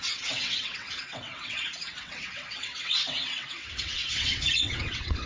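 Budgerigars chattering and chirping, a continuous high twittering, with a faint low rumble coming in about three and a half seconds in.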